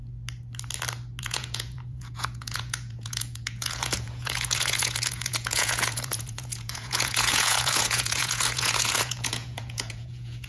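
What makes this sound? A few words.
plastic wrapper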